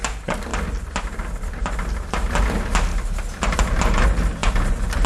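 Chalk writing on a blackboard: a quick, irregular run of sharp taps as the chalk strikes the board, with scratchy scraping between the strokes and a dull knock from the board itself.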